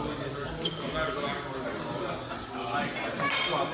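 Restaurant table clatter: cutlery and dishes clinking, with low chatter under it and a louder clink of tableware a little before the end.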